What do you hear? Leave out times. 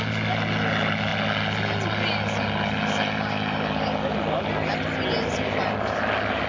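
Piston-engined propeller fighter plane flying by at full power: a loud, steady engine-and-propeller drone with a strong low hum.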